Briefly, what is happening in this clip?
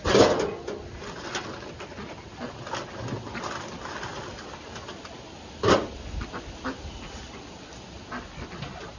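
Domestic ducks quacking now and then, over light knocks and clatter from handling wire-mesh rabbit hutches and feeders.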